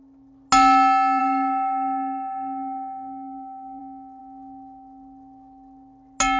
Sound effects > Objects / House appliances
BELLLrg-Blue Snowball Microphone, CU Fight, Rings, Various Nicholas Judy TDC
Various fight bell rings.
fight, Blue-Snowball, ring, bell, Blue-brand